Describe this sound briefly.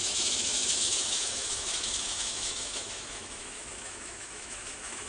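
Rainwater pouring and splashing into an open farm well, from a pipe's jet and a muddy runoff stream, recharging the well: a steady gushing hiss.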